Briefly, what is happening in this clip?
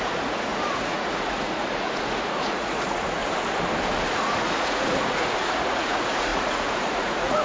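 Ocean surf breaking and washing onto the beach in a steady, continuous rush, with some wind.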